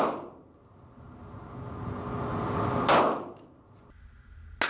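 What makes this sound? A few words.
gunshot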